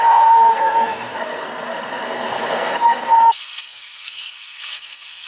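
Benchtop belt sander running with a wooden block pressed to its belt, a steady sanding rasp with a thin whine; the sanding belt is worn and cutting slowly. The loud sound cuts off abruptly about three and a half seconds in, leaving faint scraping.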